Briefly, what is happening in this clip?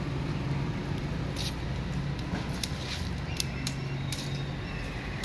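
Street background noise: a steady low engine rumble of traffic, with scattered sharp clicks and knocks.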